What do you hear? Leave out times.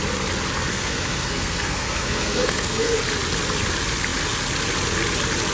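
Steady rushing noise like running water.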